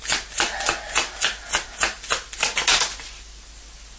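A deck of tarot cards being shuffled by hand: a fast, even run of soft card slaps, about six a second, stopping about three seconds in.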